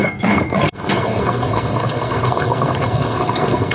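Palm fruits being washed by hand in a plastic basin of water: a few rhythmic swishes and splashes about three a second. About a second in these stop abruptly and give way to a steady hiss with faint small ticks from a pot of stew simmering as it is stirred with a wooden spoon.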